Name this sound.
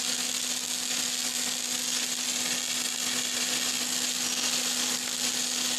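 welding arc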